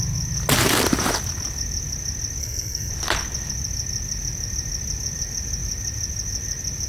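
Crickets chirping in a steady, pulsing high trill. A brief swishing rustle comes about half a second in, and a single sharp click about three seconds in.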